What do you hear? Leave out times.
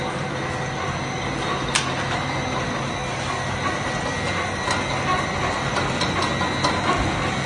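Corn-chip production line machinery running steadily: motors and the extruder and roller-cutter give a constant mechanical din with a steady high whine over a low hum. Light ticks scattered through it.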